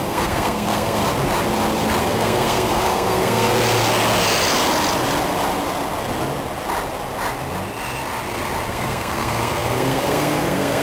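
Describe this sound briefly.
Fórmula Truck racing trucks' diesel engines running hard as the trucks pass at speed, their engine notes rising and dropping, over the hiss of tyre spray on a wet track.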